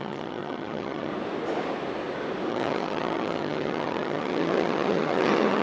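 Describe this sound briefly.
Moscow Metro Ezh3 track-geometry car running through a station, with wheel and track noise.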